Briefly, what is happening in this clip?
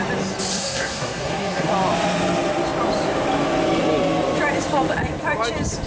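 Class 365 electric multiple unit running in and braking alongside the platform.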